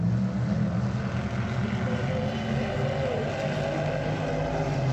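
Several vintage dirt-track race cars' engines running together as the field laps the track, with a steady drone and a car's pitch rising and falling about three seconds in.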